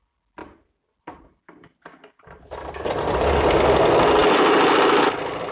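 A few light clicks and knocks, then a sewing machine runs steadily for about three seconds, stitching blouse fabric, and slows to a stop near the end.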